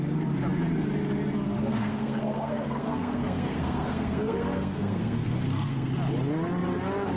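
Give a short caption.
Several autocross cars' engines racing together on a dirt track, revving up and down as the pack passes, with overlapping engine notes rising and falling.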